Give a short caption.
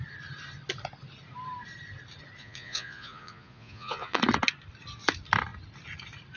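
Macaques moving and handling sticks and food on dry leaf litter: scattered small clicks and crackles.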